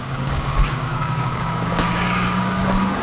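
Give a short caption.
A switch clicks on, and a ventilation fan motor starts and runs with a steady low hum.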